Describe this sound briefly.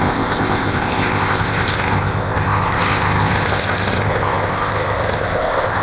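Light helicopter flying and banking low, its rotor and engine running steadily throughout.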